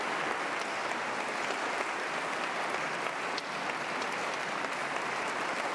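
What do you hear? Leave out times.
Audience applauding steadily, the clapping echoing in a large stone church.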